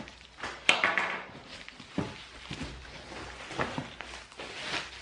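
Handling of a large cardboard box: flaps pulled open and the plastic packing inside rustled, with several sharp knocks of cardboard, the strongest about half a second in.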